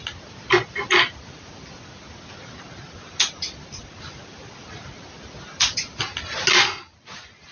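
Scattered short clicks and knocks of tools and work being handled at a tailor's table, in small clusters, the loudest just before the end.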